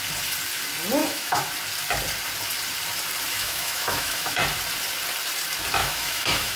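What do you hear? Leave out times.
Strips of chard stalk frying in a pan with tomato, a steady sizzle, while a wooden spoon stirs them and knocks and scrapes against the pan at irregular moments.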